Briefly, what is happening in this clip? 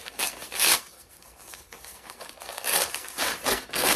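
Kraft paper courier mailer being torn open and handled, with several short tearing and crinkling bursts of paper.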